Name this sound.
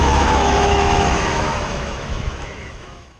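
traffic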